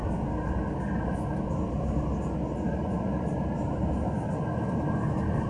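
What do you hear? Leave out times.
Steady road and engine noise heard from inside the cabin of a moving vehicle.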